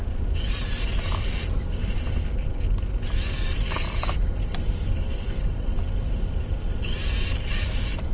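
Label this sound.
servo motor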